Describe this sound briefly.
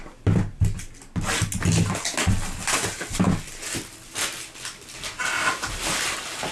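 Handling of trading-card packaging.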